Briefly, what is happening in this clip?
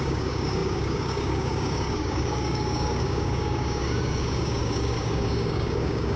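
Preet 949T track-type combine harvester running steadily while cutting rice: engine and threshing machinery droning.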